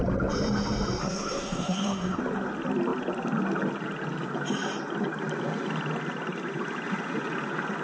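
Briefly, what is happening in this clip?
Underwater ambient noise picked up through a camera housing.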